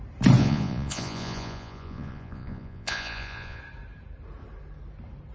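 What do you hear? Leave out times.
Steel sidesword blades clashing and striking a buckler in sparring: about five sharp metallic hits that ring on briefly.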